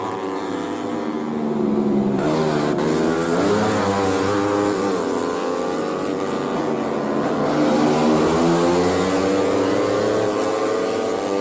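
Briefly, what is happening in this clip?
Racing motorcycle engines revving hard as the bikes pass one after another, their pitch climbing and dropping again and again through gear changes and throttle lifts, with engines overlapping at times.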